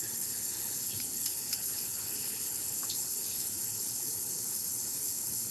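Steady background hiss of room and recording noise, with a few faint light clicks.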